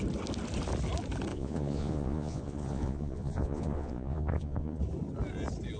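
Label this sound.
wind noise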